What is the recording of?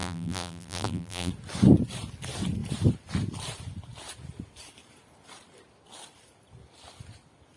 Sound effects > Human sounds and actions
Walking on dry autumn leaves in the garden